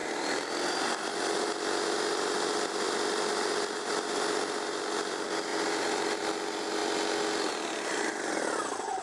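Graco Magnum Project Plus airless paint sprayer's pump running with a steady hiss of spray as the gun is held open into a bucket, flushing the line until paint comes through. It starts abruptly and cuts off near the end.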